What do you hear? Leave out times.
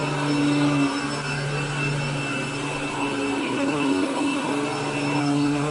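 Upright vacuum cleaner running steadily on carpet, a low motor hum with a faint high whine, its level swelling and easing slightly as it is pushed and pulled. It is pre-vacuuming, pulling dry soil out of the carpet before cleaning.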